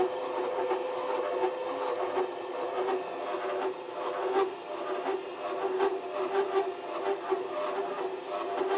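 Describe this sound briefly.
Milling machine driving a slitting saw through a metal block held in a vise: a steady machine hum with the saw cutting.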